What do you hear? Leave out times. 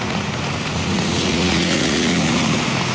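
Heavy rain falling steadily on the street.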